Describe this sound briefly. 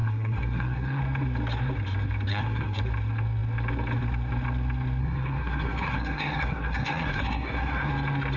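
Off-road race vehicle's engine running hard, heard from a camera mounted on the vehicle. The engine note holds low.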